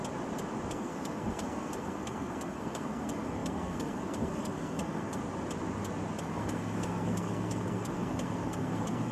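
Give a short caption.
Steady hiss of heavy rain and road noise heard inside a car's cabin, with an even, quick ticking running through it.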